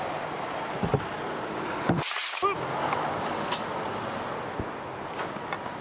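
Semi truck running in a truck yard, a steady diesel rumble, with a short sharp hiss of air brakes about two seconds in. The sound cuts off abruptly near the end.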